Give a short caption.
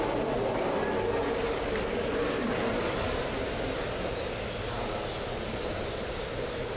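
Several 1/12-scale electric GT12 RC cars racing on a carpet track, their motors making a steady, wavering high whine.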